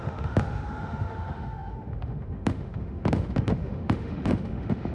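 Fireworks display: several whistling tones over a steady low rumble for the first two seconds, then a quick string of sharp bangs from shells bursting, several a second, toward the end.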